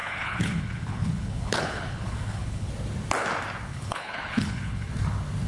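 Sharp knocks of a baseball being hit and smacking into leather gloves during infield ground-ball practice, about seven at irregular intervals. A steady low rumble of a large indoor hall lies under them.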